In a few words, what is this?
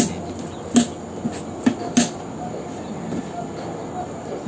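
box lid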